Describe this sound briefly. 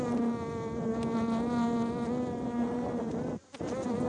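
Honeybees buzzing in a mass around an opened hive.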